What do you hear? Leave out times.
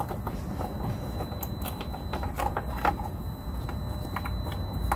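Scattered small clicks, taps and rustles of wiring and plastic trim being handled inside a motorcycle's fairing, over a steady low background rumble and a faint steady high tone.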